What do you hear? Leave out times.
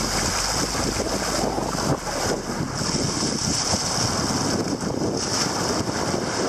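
Water rushing and splashing along the bow of a sea kayak as it runs through small breaking surf.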